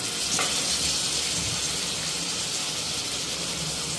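Raw boneless chicken pieces sizzling in hot oil on a bed of frying onions and green chillies. The sizzle grows louder just under half a second in, with one light knock, as the chicken goes in.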